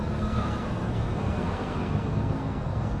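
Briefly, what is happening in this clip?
Steady traffic noise from a busy city road: a continuous rumble of passing cars and motorbike engines.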